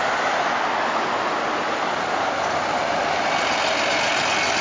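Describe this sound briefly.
Mercedes-Benz Citaro city buses driving past, their engines humming steadily under tyre and road noise.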